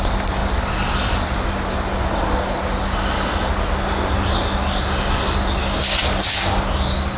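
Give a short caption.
Small birds chirping repeatedly in short, falling calls over a steady low hum.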